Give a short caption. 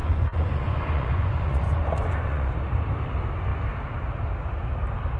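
Jet airliner engines across an airfield: a heavy steady roar.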